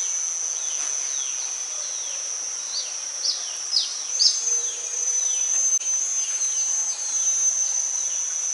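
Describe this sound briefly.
Background chirping of small birds: clusters of quick falling chirps over a steady high-pitched insect drone that shifts slightly in pitch now and then.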